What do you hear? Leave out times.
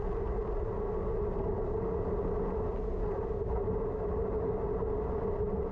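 Steady rush of wind and road noise on the microphone of a vehicle descending a mountain road at speed, with a constant hum.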